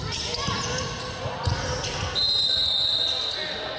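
Indoor basketball gym: voices, a basketball bouncing on the hardwood court, and a referee's whistle blown once, a steady high blast of about a second a little past halfway.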